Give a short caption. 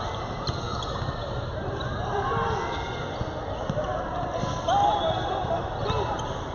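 Basketball game sound in a gym: a ball dribbling on a hardwood floor amid scattered shouts from players and spectators, echoing in the large hall.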